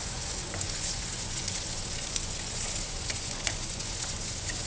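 Chopped beans, carrots and onion with grated boiled potato sizzling steadily in oil in a nonstick frying pan. A spatula stirs them, with scattered light taps and scrapes against the pan.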